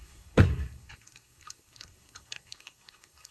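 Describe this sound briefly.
A dog's mouth at a collapsible bowl held out by hand: quick small clicks of feeding, with a few louder thumps around them.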